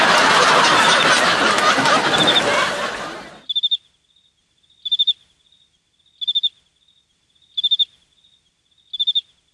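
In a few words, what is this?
laugh track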